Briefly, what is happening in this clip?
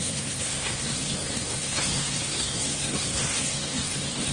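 Ground beef patties sizzling steadily as they sear in vegetable oil in a cast-iron skillet over medium-high heat, with a few light clicks of a metal spatula against the pan as the patties are turned.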